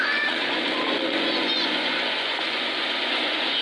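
Steady low engine-like hum under a background murmur of voices, with a few short high chirps about a quarter second in, near the middle and near the end.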